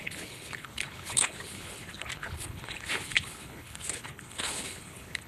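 Footsteps squelching and sloshing through wet, waterlogged paddy-field mud, an irregular run of soft splashy steps.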